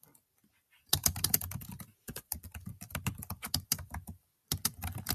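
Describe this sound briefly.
Typing on a computer keyboard: quick runs of keystrokes broken by short pauses.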